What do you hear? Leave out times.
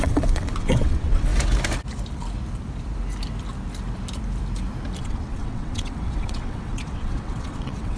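Close-up chewing and biting of fast food, with wet mouth sounds and sharp crunches.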